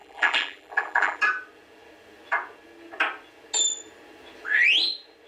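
Pet talking bird chattering in a quick series of short chirps, then a clear whistle and a rising whistle near the end.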